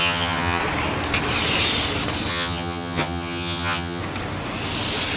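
Synergy 89A 72 mm inline skate wheels rolling and scraping on a hard court surface in hissing swishes that come and go, the loudest about two seconds in, with two sharp clicks about a second and a half and two and a half seconds in.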